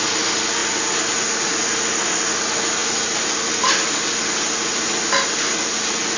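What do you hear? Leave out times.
Steady hiss with a low mechanical hum and a few light clicks and taps.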